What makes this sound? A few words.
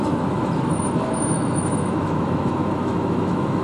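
electric locomotive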